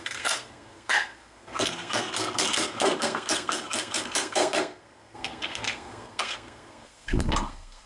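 Small metal hardware (bolts, washers and wing nuts) clicking and rattling as it is handled and fitted into a plywood fence bracket, with a fast run of clicks in the middle. A louder dull thump comes near the end.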